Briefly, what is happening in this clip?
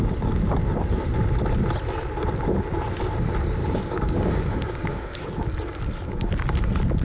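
Riding a scooter: continuous wheel and road rumble with wind on the microphone and a steady whine.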